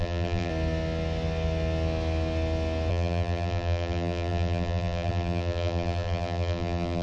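Airbus A319 jet engine and airflow noise heard inside the passenger cabin in the climb after takeoff: a steady, quite noisy drone with a low, even hum and several steady tones above it.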